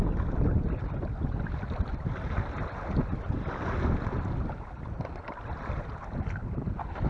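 Wind buffeting the microphone: an uneven, gusty low rumble with no engine or voices standing out.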